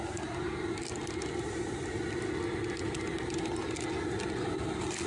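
Propane jet burner under a crawfish boiler running steadily, with the water at a rolling boil and scattered crackles and pops as powdered crab boil seasoning is poured in.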